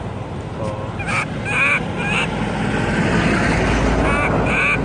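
Baby long-tailed macaque crying: short, high, wavering cries repeated in small groups. A low rumble swells in the background around the middle.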